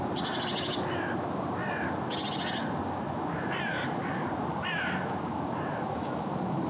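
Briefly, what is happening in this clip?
Crow-family birds calling.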